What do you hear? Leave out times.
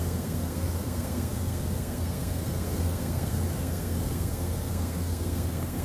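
Brazing torch burning steadily on a copper refrigerant line, over a loud, steady low hum.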